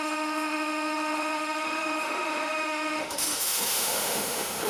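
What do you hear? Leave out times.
Paris Métro train's door-closing warning signal.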